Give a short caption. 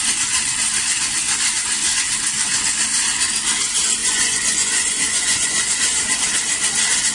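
Small hand-cranked blower whirring steadily as it is turned, forcing air into the fire that heats a bandsaw blade joint for brazing, with the rush of the blown flame.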